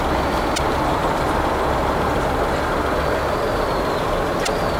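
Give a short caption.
Steady, distant rush of a Boeing 767-300's jet engines on final approach.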